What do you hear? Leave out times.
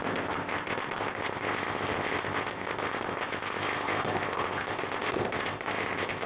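Aerial fireworks going off overhead: a dense, unbroken run of crackling pops and bangs.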